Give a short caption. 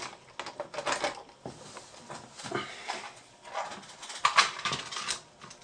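Plastic casing of an ASUS K53S laptop being pried apart with a plastic pry tool.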